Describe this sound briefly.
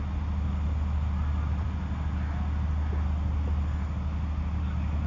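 A steady low rumble.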